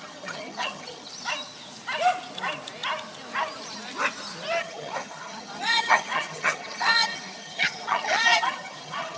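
Dog barking and yipping repeatedly as it runs an agility course, short calls every half second or so, with three louder, longer barks in the second half.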